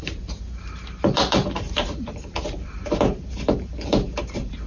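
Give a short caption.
Hand screwdriver backing out the screws of a thermostat wall plate: a handful of separate clicks and small knocks of metal on plastic.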